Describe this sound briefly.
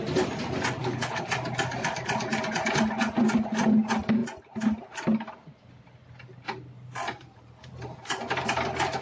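Kirloskar Varsha single-cylinder diesel engine being hand-cranked: a steady whirring spin.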